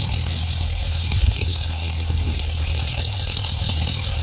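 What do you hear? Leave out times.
1953 Farmall tractor engine running steadily at a low, even pitch while it pulls a grading blade over a dirt driveway.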